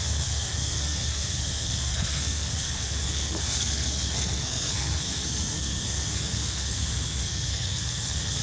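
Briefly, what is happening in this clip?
Steady outdoor background: a low rumble under a constant high hiss.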